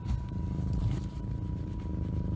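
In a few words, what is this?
handling noise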